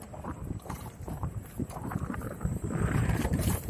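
Wind buffeting the microphone of a camera carried on a moving electric unicycle, an uneven low rumble that grows louder in the last second.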